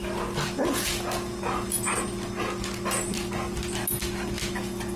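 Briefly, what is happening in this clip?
Dog wrestling with a kitten on a tile floor.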